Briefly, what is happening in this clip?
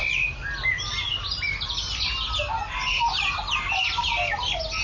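Many wild birds singing and chirping together, with overlapping short calls and whistles throughout over a faint low background rumble.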